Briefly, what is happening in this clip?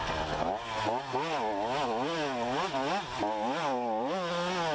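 Two-stroke Honda CR dirt bike engine under way.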